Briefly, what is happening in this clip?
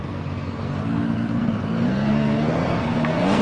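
Several enduro dirt bike engines revving unevenly under load on a steep climb, the pitch rising and falling with each burst of throttle.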